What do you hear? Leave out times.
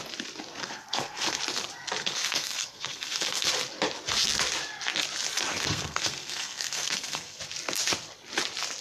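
Bubble wrap crinkling and rustling in irregular bursts as it is pulled and torn open from around a boxed tripod.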